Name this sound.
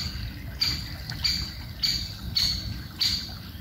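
bird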